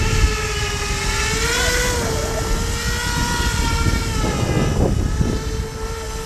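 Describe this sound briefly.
Z-2 bicopter's two electric rotors whining in flight, a steady pitched hum that wavers up and down as the motors correct against gusts.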